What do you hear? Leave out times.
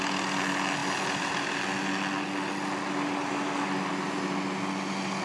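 Helicopter with a tree-trimming saw boom slung beneath it, hovering and moving slowly.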